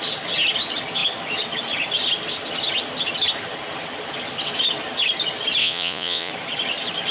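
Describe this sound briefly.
A flock of budgerigars chattering and chirping constantly and loudly, many birds calling over one another in a dense mix of short squeaky calls.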